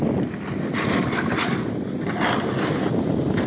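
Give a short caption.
Wind rushing over a phone's microphone during a fast snowboard run, mixed with the loud hiss and scrape of the board sliding through snow.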